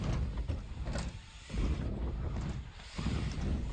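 BMX bikes riding concrete and wooden ramps: tyre rolling noise with heavy rumbling gusts of wind on the camera microphone, coming in three surges, plus a few light clicks.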